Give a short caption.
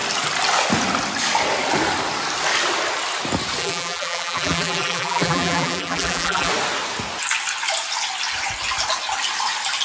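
Shallow cave stream trickling and running over gravel and rocks, a steady rushing hiss.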